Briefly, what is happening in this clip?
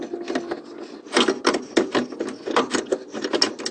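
Metal clinks, taps and clatter of rear disc brake parts and hand tools being handled and fitted during reassembly of the brake at the wheel.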